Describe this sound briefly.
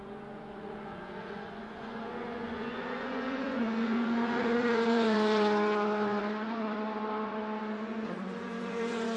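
Honda Civic Type-R TC1 touring cars' 1.6-litre turbocharged four-cylinder engines running at high revs. The pitch steps down sharply now and then as the cars change gear.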